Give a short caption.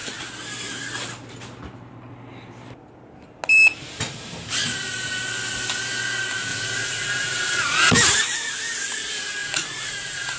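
Tiny toy quadcopter's motors whining at a high, wavering pitch.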